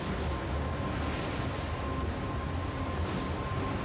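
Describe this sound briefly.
Steady low rumble of a large steamship's engines under a wash of water.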